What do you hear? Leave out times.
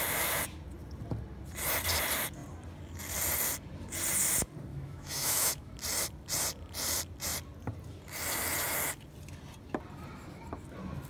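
Aerosol spray can hissing through a thin straw nozzle onto a small circuit board in a dozen or so bursts, the later ones shorter and quicker.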